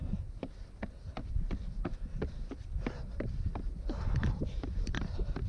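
Footsteps on a hillside trail, even thuds at about two steps a second, over a steady low rumble.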